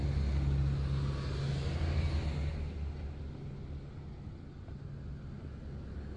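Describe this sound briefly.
Motor vehicles on a street: a steady engine hum.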